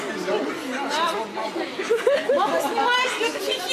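Indistinct talking of several voices at once, in a large hall.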